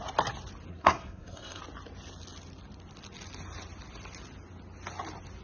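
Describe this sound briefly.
Packaging being handled: plastic bags and cardboard rustling and crinkling.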